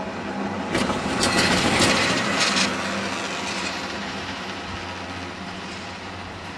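Haul rope and chair grip of a Von Roll VR 101 single-seat chairlift running over a tower's sheave rollers: a rattling clatter of several sharp clicks starting a little over half a second in and lasting about two seconds, over the steady rumble of the moving rope, which then fades back.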